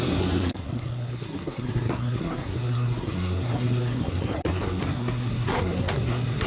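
Twin MTU 16V 396 diesel engines of a high-speed catamaran ferry running at cruising speed, a steady low drone, with the rush of the water-jet wake. Wind buffets the microphone, in gusts over the second half.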